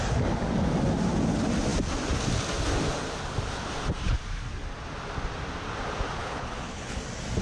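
Water rushing and wind buffeting the microphone as a raft slides down a water coaster's enclosed tube, with a couple of low thumps about three and a half seconds in.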